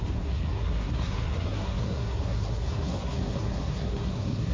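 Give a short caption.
Recorded sound of a Saturn V rocket launch played over a show's loudspeakers.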